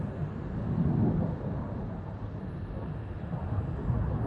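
Aircraft engine noise overhead: a steady rumble that swells a little and eases off.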